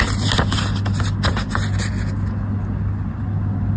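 A banknote handled between the fingers: a few short crinkles and taps of the paper in the first two seconds, then stillness over a steady low hum.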